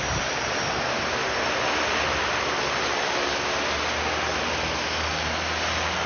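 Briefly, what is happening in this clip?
Twin turboprop engines of a de Havilland Canada DHC-6 Twin Otter floatplane taxiing on the water.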